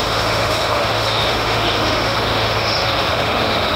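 Small birds chirping and twittering in quick short notes over a steady low hum, the distant North American SNJ-3 Texan's radial engine running as the plane rolls along the runway.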